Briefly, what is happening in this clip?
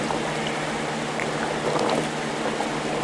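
Water bubbling and trickling in an aquarium tank, with scattered small pops, over a steady low hum.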